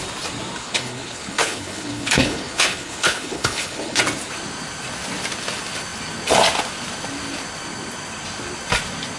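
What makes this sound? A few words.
knocks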